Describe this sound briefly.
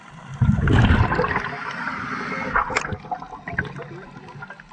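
A scuba diver's breathing through a regulator underwater.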